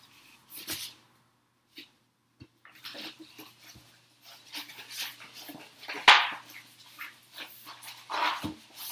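A roll of marble-look self-adhesive vinyl contact paper rustling and crinkling as it is handled and unrolled on a laminate countertop, with a few knocks of the roll against the counter. The loudest knock comes about six seconds in.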